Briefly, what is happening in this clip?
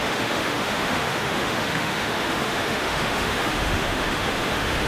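Whitewater river rapids rushing over rocks, a steady, unbroken rush of water.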